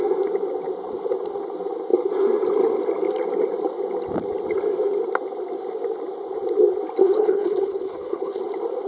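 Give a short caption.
Muffled underwater water noise picked up by a submerged camera in its waterproof housing, a rushing sound that swells and fades irregularly as the camera moves through the water.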